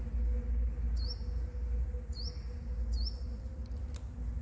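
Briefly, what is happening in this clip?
A sunbird calling.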